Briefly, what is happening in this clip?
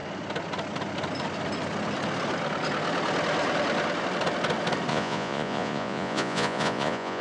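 Engine of an old flatbed truck running and growing louder as it approaches.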